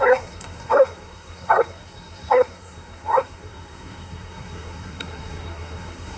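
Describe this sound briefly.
A dog barking.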